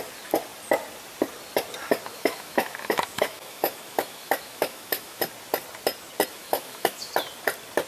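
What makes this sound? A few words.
twigs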